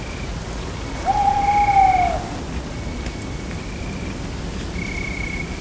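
Night ambience: one owl hoot about a second in, held about a second and dropping at the end, over short high cricket chirps repeating roughly once a second.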